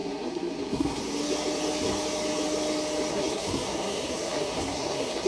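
FLSun S1 Pro 3D printer running a print at high speed, about 500 mm/s in ludicrous mode: a steady whir of cooling fans with the stepper motors' whine, one tone of which sets in about a second in.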